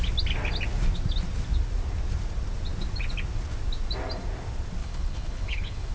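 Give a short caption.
Baby chicks and ducklings peeping softly and sporadically, short high chirps scattered throughout.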